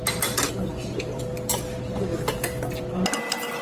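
Eating utensils clinking against dishes and bowls, with a quick cluster of sharp clinks just under half a second in and scattered lighter clicks after.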